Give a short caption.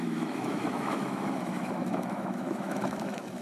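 Off-road 4x4 engine working under load.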